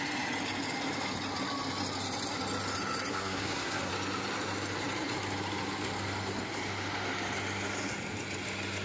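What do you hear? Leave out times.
Rice combine harvester's diesel engine and threshing machinery running steadily, a constant hum under a dense mechanical clatter.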